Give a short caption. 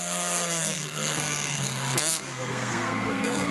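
Several autocross race cars' engines running hard on a dirt track.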